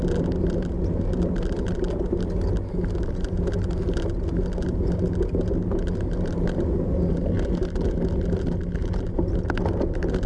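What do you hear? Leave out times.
A cyclocross bike ridden hard over rough off-road ground, with a steady low rumble and frequent rattles and knocks throughout.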